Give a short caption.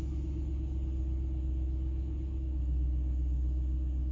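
BMW M3's V8 engine idling, heard from inside the cabin as a steady low rumble.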